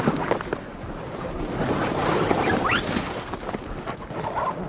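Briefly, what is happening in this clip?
Leafy aspen saplings rustling and swishing against the pack goats' panniers and the hiker as they push uphill through dense brush, with scuffing footsteps on the trail.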